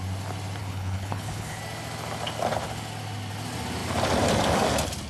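A motor running with a steady low hum while a pickup truck is hauled onto a flatbed trailer. About three and a half seconds in, a louder rushing noise swells for about a second and fades.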